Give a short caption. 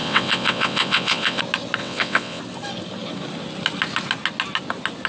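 A small hatchet chops lightly at a wooden handle blank in four quick bursts of rapid knocks.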